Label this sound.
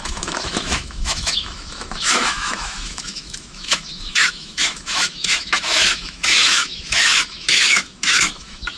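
hand tool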